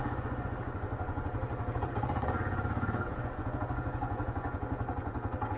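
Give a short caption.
Motorcycle engine running while riding, with low wind rumble.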